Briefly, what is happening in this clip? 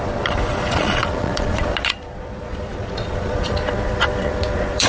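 Niga mini ceiling fans running with a steady electric motor buzz.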